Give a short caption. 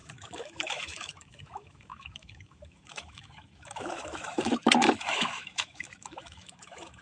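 Seawater lapping and splashing against the hull of a small outrigger boat, coming in irregular swells with a few small knocks.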